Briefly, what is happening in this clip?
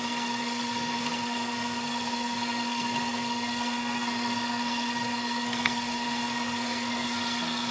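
Metal lathe running with a steady whine as its chuck spins an aluminium part.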